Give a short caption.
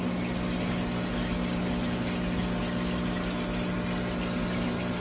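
Aquarium running steadily: water bubbling from an air stone over the low, even hum of the tank's pump and filter.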